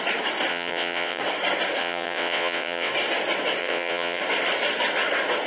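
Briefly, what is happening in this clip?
A train running.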